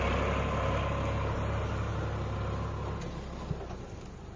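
Heavy diesel engine running steadily, its low note dropping away and fading from about three seconds in.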